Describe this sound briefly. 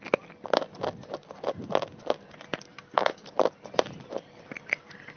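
A person biting and chewing pieces of white slate bar close to a clip-on microphone. The sound is sharp, brittle crunches and snaps that come in irregular runs, bite after bite.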